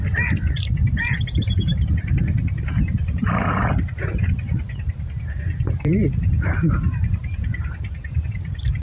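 Low wind rumble on the microphone, with a few faint, brief voice-like sounds and a short breathy rush about three seconds in.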